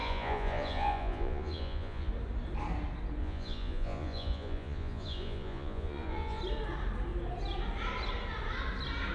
inner yard at Centrum Kreuzberg, Berlin, cold spring evening, ambience
(tech: Olympus LS5 + Primo EM172 set)
Berlin, Germany